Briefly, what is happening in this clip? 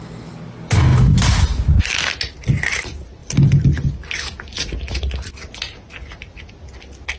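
A cat biting and chewing a cucumber close to the microphone.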